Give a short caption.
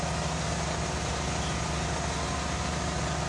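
Passenger boat's engine running steadily, heard from inside the passenger cabin: a loud, even drone that holds unchanged throughout.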